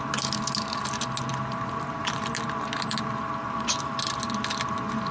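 Irregular metallic clicks from a torque wrench and socket tightening the clutch onto a Stihl 028 AV Super chainsaw's crankshaft, over a steady faint hum that cuts off suddenly near the end.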